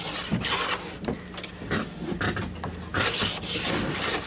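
Small hand plane shaving a split-cane (bamboo) rod strip in a planing block: several short scraping strokes, with a lull in the middle.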